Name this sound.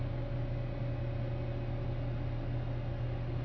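arbor press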